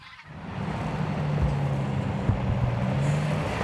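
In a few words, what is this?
goose, truck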